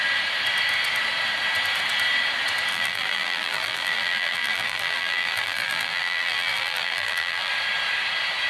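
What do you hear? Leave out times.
Model freight train with diesel locomotives running on layout track, giving a steady running noise and a thin whine.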